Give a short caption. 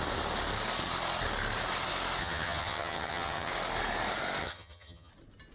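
Milwaukee cordless reciprocating saw cutting through copper pipe on a finned coil, running steadily at full speed.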